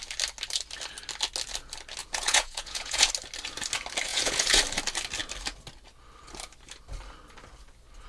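Plastic wrapper of a 2023 Panini Mosaic football card value pack being torn open and crinkled by hand, an irregular run of crinkles and tearing.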